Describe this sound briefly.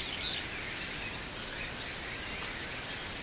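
Countryside ambience of insects.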